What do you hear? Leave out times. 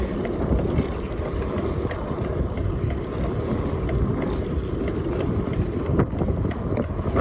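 Wind buffeting the camera microphone on a moving bicycle, a steady rushing noise, with tyre noise from the asphalt underneath and a few small knocks late on.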